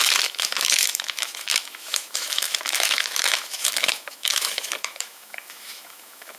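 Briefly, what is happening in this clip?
A plastic snack wrapper being opened by hand, crinkling and tearing.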